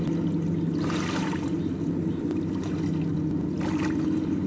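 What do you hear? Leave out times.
Underwater sound picked up by a diver's camera.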